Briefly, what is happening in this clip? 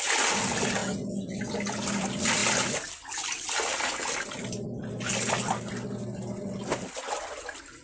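Wet clothes being wrung out by hand over a basin, water splashing and pouring back into the basin in several bouts.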